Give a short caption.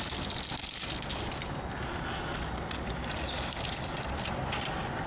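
Scale RC rock crawler truck working over rocks: tyres crunching and scraping on rock and grit.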